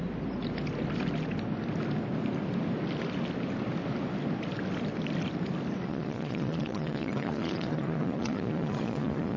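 Steady low rumble of distant traffic, with faint short high ticks or chirps scattered through it.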